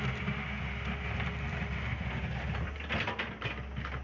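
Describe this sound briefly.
CAT M316D wheeled excavator's diesel engine running hard under hydraulic load as the boom and bucket move.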